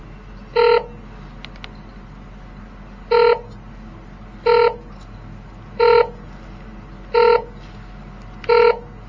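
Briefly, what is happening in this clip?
Satellite finder meter beeping as the dish is aimed.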